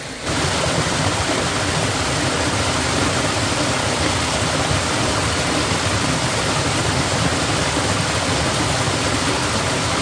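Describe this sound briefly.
Small forest stream running over rocks, a steady rush of water.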